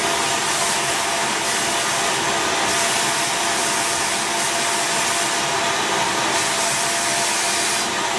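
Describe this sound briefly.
Shop vacuum running steadily with a constant motor hum, its hose sucking fine wood dust off a router's power switch.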